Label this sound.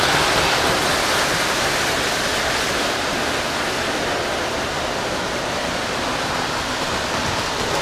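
model train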